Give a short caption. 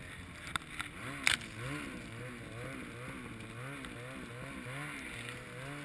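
Snowmobile engine running in deep powder.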